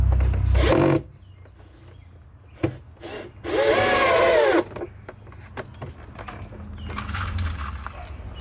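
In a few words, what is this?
cordless drill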